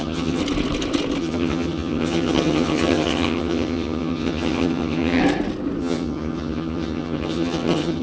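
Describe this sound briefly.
Mountain bike rolling over a rocky dirt trail: tyres crunching over stones and leaves, with the chain and bike rattling and clicking on the bumps over a steady buzz.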